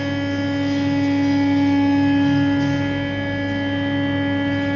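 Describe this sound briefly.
Amplified electric guitar strings ringing on in a steady drone of several held tones over amplifier hum, sounded by zebra finches landing on the strings.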